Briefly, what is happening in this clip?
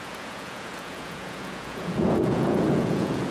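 Heavy rain falling steadily.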